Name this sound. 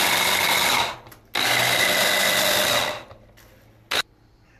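blender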